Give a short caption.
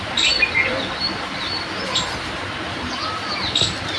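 Birds chirping.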